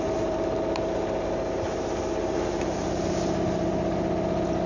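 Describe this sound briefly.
A few sharp clicks and a short rustle of handling.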